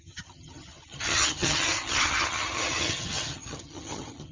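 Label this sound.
scratching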